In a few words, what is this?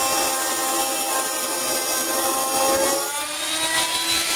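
angle grinder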